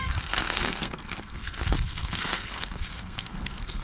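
Irregular crinkling and rustling, with a brief voice-like sound right at the start.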